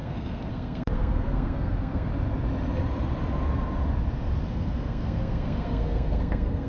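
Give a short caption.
Outdoor street ambience at a city tram stop: a steady low rumble of traffic and trams, with no single event standing out.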